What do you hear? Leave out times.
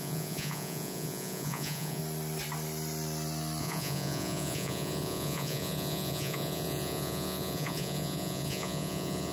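Urbinati volumetric seeding line with its pot conveyor running.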